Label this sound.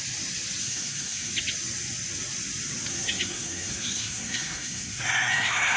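rooster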